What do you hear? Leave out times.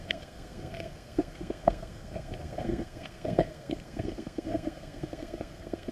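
Muffled underwater gurgling of river water heard through a submerged GoPro's waterproof housing.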